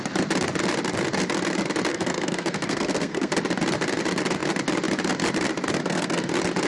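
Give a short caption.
Aerial fireworks display in a dense barrage: shell bursts follow one another so quickly that they run together into a continuous loud din, with sharper cracks throughout.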